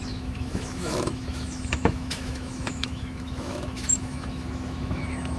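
Scattered footsteps and knocks on a sailing yacht's teak deck, a few sharp clicks among them, over a faint steady low hum.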